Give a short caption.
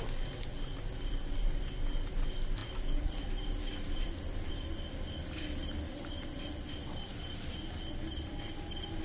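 Crickets trilling steadily.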